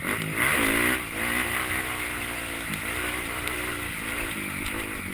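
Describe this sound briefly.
Motocross bike engine heard from the rider's helmet camera, revving up and dropping back over and over as the rider accelerates, shifts and slows for corners.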